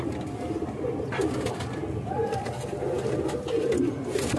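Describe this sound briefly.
Domestic Andhra pigeons cooing continuously, several birds overlapping in a low murmur.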